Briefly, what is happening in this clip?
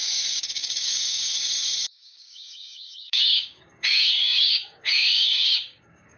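Snake hissing.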